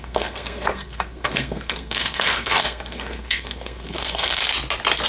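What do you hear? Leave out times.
Crinkly toy packaging being unwrapped and handled by hand.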